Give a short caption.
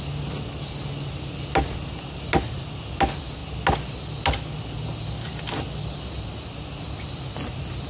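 Machete chopping into a green sapling trunk.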